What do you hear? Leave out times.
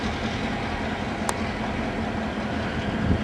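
Diesel locomotives X49 and H2 hauling a quarry train at slow speed: a steady diesel engine drone with a constant low hum.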